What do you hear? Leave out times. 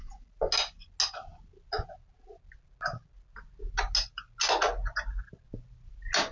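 Metal clinks and knocks as clamps, bolts and tools are handled on a milling machine's cast-iron table.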